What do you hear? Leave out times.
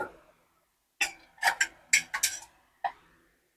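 Cookware clicking and clinking: irregular sharp metallic clicks in small groups.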